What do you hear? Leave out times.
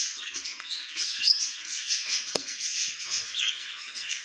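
Many budgerigars chirping and chattering at once in quick, overlapping calls.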